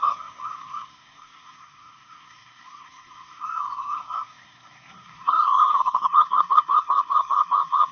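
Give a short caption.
Zebra dove (perkutut) singing.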